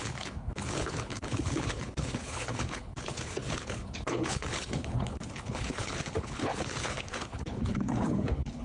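Plastic-wrapped soft packs of facial tissue rustling and crinkling as they are pushed into rows in a drawer, with frequent light taps and knocks as the packs bump each other and the drawer sides.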